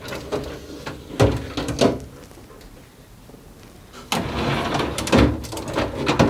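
Plastic crisper drawers of a Whirlpool French door refrigerator sliding out on their rails and clacking as they are tilted up and lifted free. One drawer comes out with a few clacks, then after a pause of about two seconds a second drawer slides and rattles out.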